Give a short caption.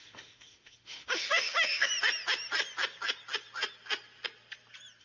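Giggling laughter in quick, repeated high-pitched 'ha-ha' bursts.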